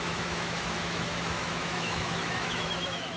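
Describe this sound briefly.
Outdoor ambience.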